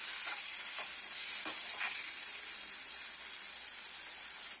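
Chicken gravy sizzling in a hot nonstick pan with water just added, stirred with a steel spoon that scrapes the pan a few times in the first two seconds. The sizzle drops away near the end.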